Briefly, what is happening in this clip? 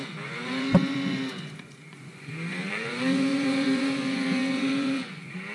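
Polaris Pro RMK snowmobile's two-stroke engine revving under throttle through deep snow: three long pulls where the pitch climbs, holds high and drops back, with several quick blips in between.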